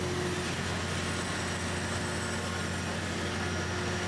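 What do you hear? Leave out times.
Steady machinery drone in the engine room of a steam-powered sternwheel riverboat: a constant low hum with a couple of steady higher tones over a hiss of running equipment.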